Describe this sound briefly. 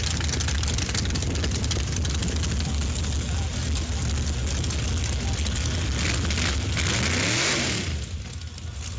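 Mustang-bodied drag car's engine running very loud at the starting line.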